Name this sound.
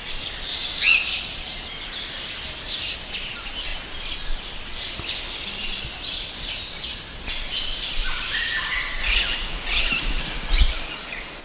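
birds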